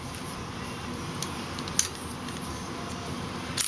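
Metallic clicks of an ArmaLite M-15 (AR-type) rifle's upper receiver and bolt carrier being handled: one sharp click about halfway and a quick cluster of clicks near the end, over a steady low hum.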